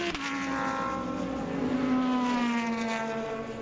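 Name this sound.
race car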